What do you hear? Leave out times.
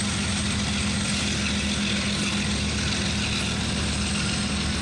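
Canadian National diesel freight locomotives running with a steady, low engine drone and an even background hiss.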